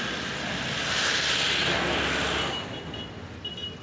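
Traffic noise from a passing vehicle: a steady rush that swells loudly about a second in and fades again by two and a half seconds in.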